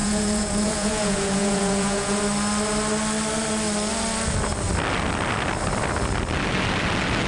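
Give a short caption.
DJI Phantom quadcopter's propellers and motors buzzing loudly, with a steady high whine.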